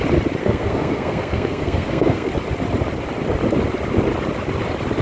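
Small waves breaking and washing onto a sandy beach, with wind buffeting the microphone in an uneven low rumble.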